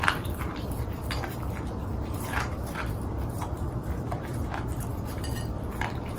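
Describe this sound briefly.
A puppy licking and chewing at a plate, picking up the last bits of food.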